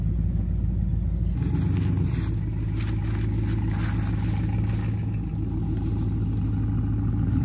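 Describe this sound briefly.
Lifted Chevy Silverado Z71 pickup's engine running at low speed, the revs rising and falling in several surges as it crawls along a dirt trail. The sound changes abruptly a few times.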